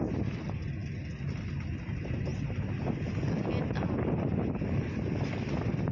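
Steady low rumble of a car driving along a road, heard from inside the cabin, with wind noise.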